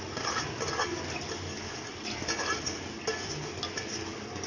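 Soaked red lentils (masoor dal) poured from a steel bowl into a pressure cooker: faint, scattered ticks and patters of the lentils and the bowl against the cooker.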